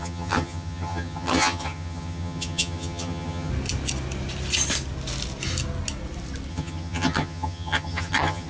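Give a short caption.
Irregular sharp clicks and taps of a screwdriver and the plastic control-panel housing of a washing machine being handled while its control circuit board is fitted back in.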